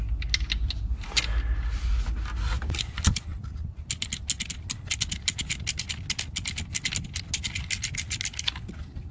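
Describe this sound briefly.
A 10 mm socket ratchet backing a nut off an engine's alternator cover.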